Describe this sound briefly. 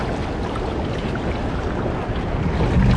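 Steady wind and water noise, swelling briefly a few times.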